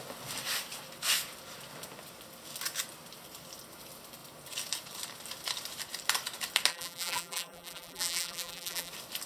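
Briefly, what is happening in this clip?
Lamb chops sizzling on an electric grill, with a steady hiss and scattered pops.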